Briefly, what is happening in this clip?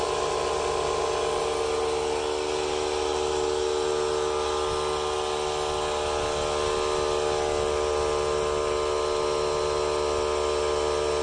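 Several cordless tyre inflators and an 18V Ryobi compressor running together as they pump up tyres: a steady motor drone with several hums layered over one another.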